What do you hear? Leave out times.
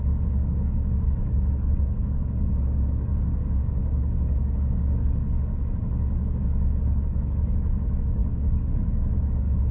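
Scania R440 truck's 13-litre inline-six diesel running steadily while driving, a continuous low drone with no change in pitch.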